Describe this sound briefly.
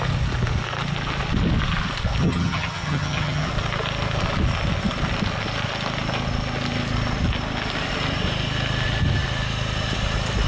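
Off-road 4x4's engine crawling at low revs over a rough trail, its pitch rising and falling as it is worked, with scattered knocks and clatter from the body, suspension and stones underneath.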